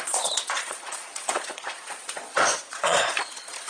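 Court papers rustling and ring-binder bundles being handled on a desk as pages are turned to find a tab at the back of the bundle, with irregular knocks and scuffs, the loudest a little before and just after three seconds in.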